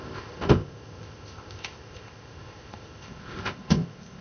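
A wooden desk drawer: a sharp knock about a second in, then the drawer sliding open with a scrape that ends in a thump near the end, over a faint low steady hum.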